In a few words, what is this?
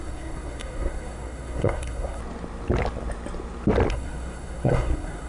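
drinking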